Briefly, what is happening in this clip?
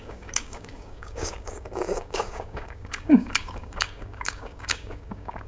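Close-up chewing and biting of smoked pork and rice, with many short, sharp wet mouth clicks scattered throughout.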